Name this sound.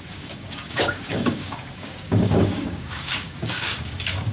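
water tap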